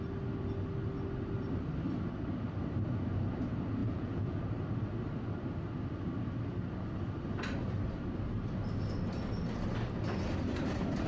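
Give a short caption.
Valmet-Strömberg MLNRV2 articulated tram running, heard from inside the passenger cabin: a steady low rumble of motors and wheels on rail.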